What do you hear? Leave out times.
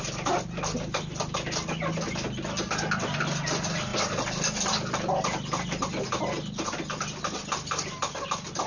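Chickens clucking now and then, over frequent light ticks of beaks pecking feed from a metal tray.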